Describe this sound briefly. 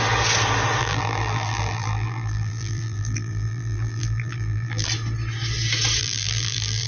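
Single-serve coffee maker brewing into a ceramic mug: a steady pump hum under hot water streaming and gurgling into the cup.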